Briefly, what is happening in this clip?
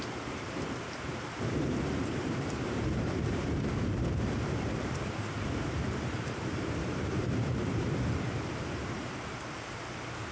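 Heavy rain falling steadily onto puddled ground.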